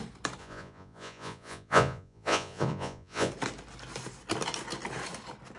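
Cardboard box packaging handled by hand: rustling and scraping of cardboard inserts with a string of knocks and taps, the loudest about one and a half seconds in.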